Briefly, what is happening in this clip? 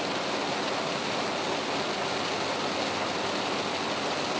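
Heavy rain hitting a car's roof and windshield together with tyre hiss on the waterlogged road, heard from inside the moving car as a steady, even rush.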